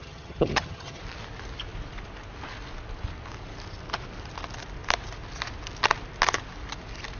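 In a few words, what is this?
bubble wrap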